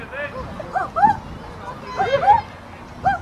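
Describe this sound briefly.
Short, high-pitched yelping calls, each rising and falling, in quick groups of two or three, over low chatter.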